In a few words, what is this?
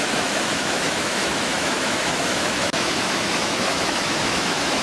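waterfall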